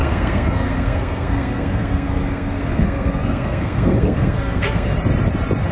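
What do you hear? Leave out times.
Sumitomo hydraulic excavator's diesel engine running steadily under load as the machine digs into a bank of earth and lifts a full bucket, with wind buffeting the microphone.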